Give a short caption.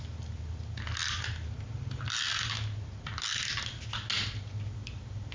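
A double-sided tape runner drawn across thin cardstock in about five short, scratchy strokes, the last one a sharper click.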